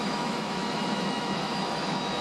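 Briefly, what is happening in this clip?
Ampex 2-inch quadruplex videotape recorder running in playback: a steady machine noise with a whine of several high, steady tones.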